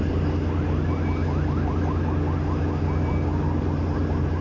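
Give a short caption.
Giken Silent Piler hydraulic press-in pile rig and its power unit running with a steady, loud, low engine and hydraulic drone.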